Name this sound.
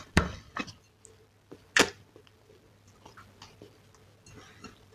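chewing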